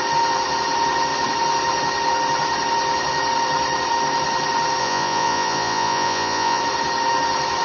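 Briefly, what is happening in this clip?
Electric stand mixer running steadily while it mixes cookie dough, its motor giving a constant whine.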